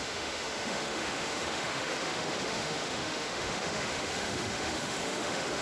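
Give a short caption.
Ocean surf washing in on a sand beach.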